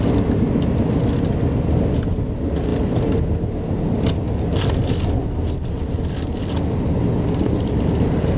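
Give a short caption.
Ferrovie Nord commuter train running at speed, heard from inside the carriage: a steady rumble of wheels on the rails.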